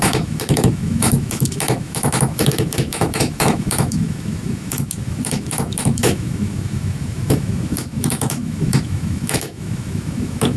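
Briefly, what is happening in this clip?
Tactile push buttons on a breadboard clicking under a finger, pressed again and again in quick irregular runs, like typing.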